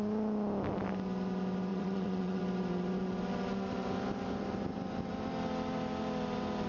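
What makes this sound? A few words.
drone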